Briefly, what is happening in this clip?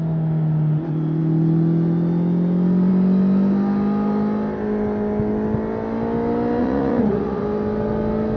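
Honda CBR650R's inline-four engine under way, heard from the rider's seat: it pulls up in revs and drops pitch suddenly several times as it shifts up.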